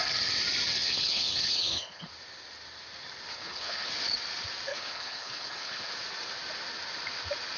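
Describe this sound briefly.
Marinated chicken drumsticks going into hot oil.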